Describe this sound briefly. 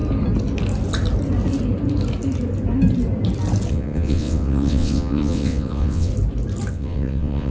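Fingers mixing rice and fish on a plate: faint wet squishing with many small clicks.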